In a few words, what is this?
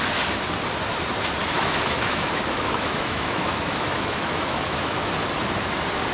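river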